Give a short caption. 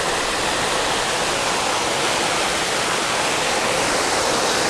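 Small creek waterfall rushing steadily as water spills through a low weir of concrete posts.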